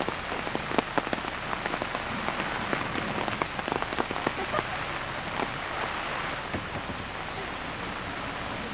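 Steady rain falling on flooded street water, with many sharp drop ticks that are thickest in the first half and thin out after that.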